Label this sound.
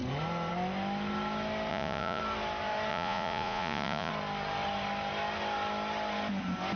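backhoe loader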